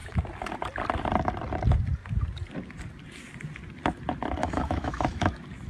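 Kayak paddle strokes through shallow floodwater: the blade dipping and pulling with splashing and dripping water, then a few sharp knocks near the end.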